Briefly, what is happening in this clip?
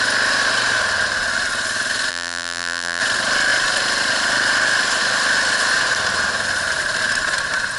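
Quad bike (ATV) engine running while riding over rough ground.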